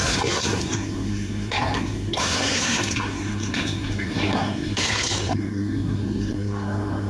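Water running into a metal cooking pot in several short gushes as the pot is rinsed, with a steady low hum underneath.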